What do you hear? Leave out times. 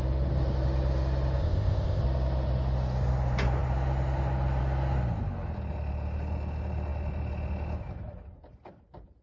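Bobcat 763 skid-steer loader's diesel engine running under way.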